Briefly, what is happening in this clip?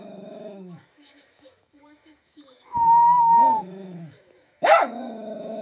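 Small shaggy black dog barking at close range.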